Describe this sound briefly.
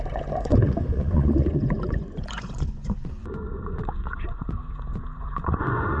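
Water gurgling and bubbling around an underwater action camera, with splashing as it moves through and near the surface.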